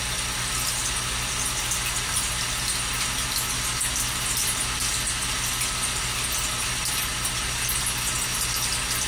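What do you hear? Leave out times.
Water trickling and bubbling steadily in a Tetra Waterfall Globe aquarium, with many small bubble pops and ticks, over a low steady hum.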